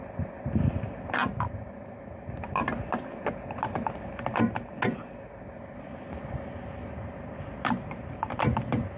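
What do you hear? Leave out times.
Metal can of fuel-system cleaner clinking and tapping against the car's metal fuel filler neck as it drains upside down into the tank: a dozen or so sharp clicks scattered over a steady low hum.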